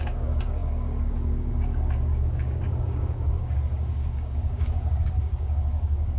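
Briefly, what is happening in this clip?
Wood-Mizer BMS250 bandsaw blade sharpener running with a steady low hum and a few faint clicks.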